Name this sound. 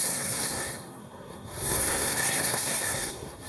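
fogger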